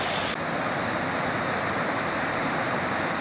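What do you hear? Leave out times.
Fast-flowing muddy floodwater rushing across a shallow stream crossing: a steady, loud noise of water whose tone shifts abruptly a few times.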